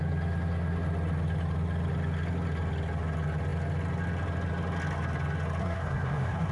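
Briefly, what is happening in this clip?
Skid-steer loader engine running steadily at high throttle, driving a stump grinder attachment whose spinning cutting wheel chews into a tree stump and the soil around it. It is a loud, constant hum with little change.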